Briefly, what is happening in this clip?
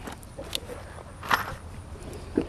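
Scattered wooden knocks and clatter as a pine board door is handled and set against a coop doorway.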